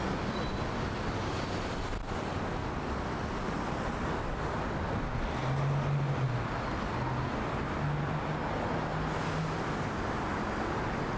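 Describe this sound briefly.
Road traffic on a city street: a steady rush of passing cars.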